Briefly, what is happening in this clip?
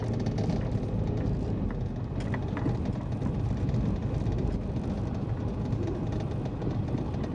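Car driving through city traffic: steady engine and road noise.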